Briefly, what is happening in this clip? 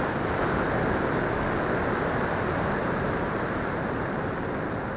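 Radio-controlled L-39 Albatros model jet in flight, heard from its onboard camera: a steady rush of airflow and motor noise.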